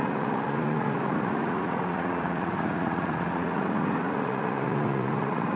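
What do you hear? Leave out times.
Diesel engine of a hydraulic interlocking block-making machine running steadily and loudly under work.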